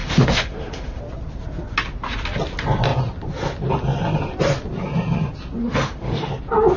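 Pug barking in short, repeated yaps while pawing and scratching at a wooden door, demanding to be let in.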